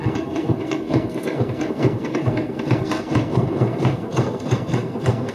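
Tahitian drum ensemble playing a fast, driving beat for an ʻōteʻa hip-shaking dance, about four strong low beats a second with quicker strikes in between.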